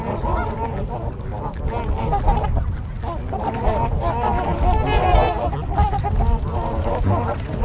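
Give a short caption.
A mixed flock of Canada geese and trumpeter swans honking continuously.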